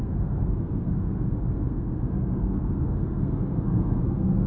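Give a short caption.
Steady road and engine noise heard inside a car's cabin while cruising on a highway, a deep rumble heaviest in the low end.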